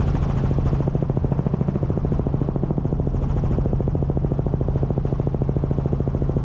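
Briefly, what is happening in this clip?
Helicopter in flight: a steady, unbroken drone of rotor and engine with a strong constant low hum, picked up by a camera mounted on the outside of the airframe.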